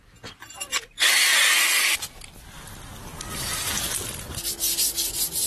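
Quick rhythmic rubbing strokes of a hand-held abrasive worked along a steel cleaver blade, about four strokes a second, in the last couple of seconds. Earlier there is a loud burst of hissing noise about a second in, lasting about a second.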